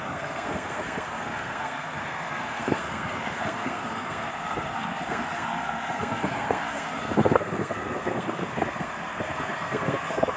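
Rice combine harvester running while it cuts and threshes standing rice: a steady engine and machinery noise with irregular short knocks, the loudest about seven and a half seconds in.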